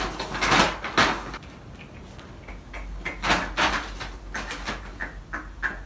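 Paper pages of a notebook being handled and flipped through, a series of short papery rustles.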